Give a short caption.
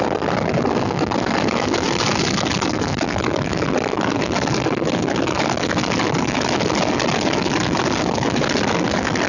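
Bass Cat bass boat underway, its outboard engine running steadily under a constant rush of wind and water noise across the open bow.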